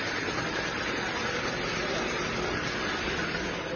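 Student-built conveyor belt running on its geared electric drive motor, a steady mechanical hiss and hum.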